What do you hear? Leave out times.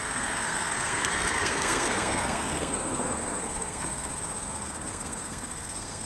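Freight cars rolling slowly past over a steel bridge.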